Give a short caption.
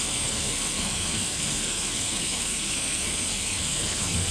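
Pressure-washer lance spraying a high-pressure water jet against a truck cab's grille, a steady hiss that dips for a moment a few times.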